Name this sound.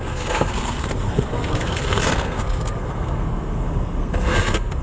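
snow shovel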